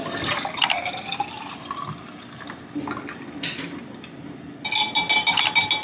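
Cold coffee poured from a bottle into a tall drinking glass, then milk poured in from a carton. From about four and a half seconds in, a straw clinks rapidly against the glass as the drink is stirred, louder than the pouring.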